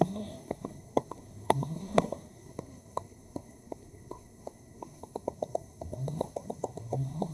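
Soft, irregular tapping clicks of close-up ASMR poking at the microphone, a few a second and quickening near the end, with soft low hums of the voice now and then.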